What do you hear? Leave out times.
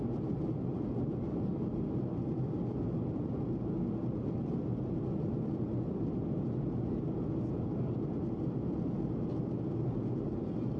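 Steady jet airliner cabin noise in flight: an even, loud rumble of the engines and rushing air, heard from a seat beside the wing.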